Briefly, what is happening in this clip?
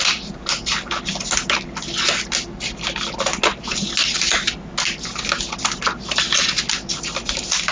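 Trading cards in clear plastic sleeves and top loaders being handled and sorted: irregular crinkles, rustles and small plastic clicks throughout.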